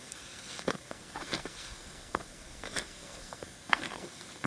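Footsteps crunching and scuffing on gritty sandstone and sand as a hiker scrambles up a steep slope: about six separate, irregularly spaced crunches.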